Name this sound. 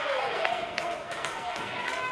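voices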